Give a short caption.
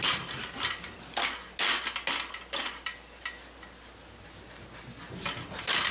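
Bursts of rapid light clicking and clattering as a dog noses at and knocks a baby's plastic spinning-top toy, with quieter pauses between the bursts.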